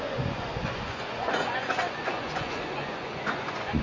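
Steady rushing noise of the waterfalls falling into the gorge, with people's voices heard briefly about halfway through.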